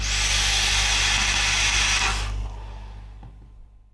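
Puff on an e-cigarette: a steady hiss of air drawn through the device as the coil vaporises the liquid, lasting about two seconds and stopping about two and a half seconds in.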